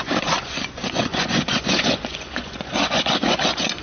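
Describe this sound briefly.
Wet hands rubbing and scraping over the skin and flesh of a large catfish as it is cleaned.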